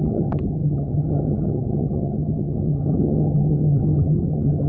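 Muffled underwater ambience: a dull, low rumble with bubbling that swells a little past the middle. A single camera-shutter click comes less than half a second in.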